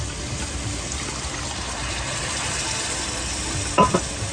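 Water poured into a pan of frying tomato and spice masala, which sizzles steadily; a brief knock about four seconds in.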